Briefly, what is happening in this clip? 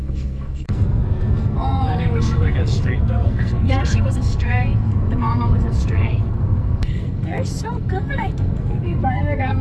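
Steady road and engine rumble inside a moving car's cabin, with short, high, wavering whines from a puppy at times.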